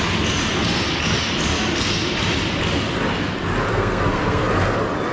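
The rink's horn cuts off just after the start, then a loud, steady rush of ice hockey arena noise with scattered thuds and taps.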